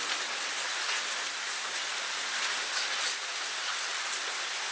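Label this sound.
power tool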